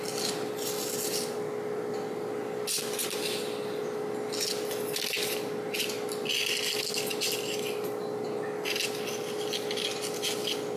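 Paper cutouts rustling and scraping in short, scattered bouts as they are handled and turned over on the table, over a steady hum.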